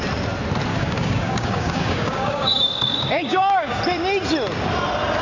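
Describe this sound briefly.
Basketball dribbled and bouncing on a hardwood gym floor during a game.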